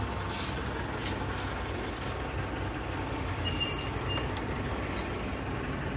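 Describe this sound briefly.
Steady hum of road traffic passing on a nearby highway.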